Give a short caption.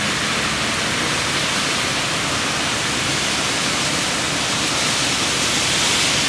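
Steady rain on a wet street.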